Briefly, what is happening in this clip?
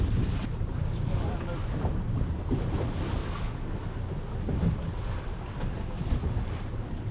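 A 150 hp outboard motor running under way, with wind buffeting the microphone and sea water washing past the hull.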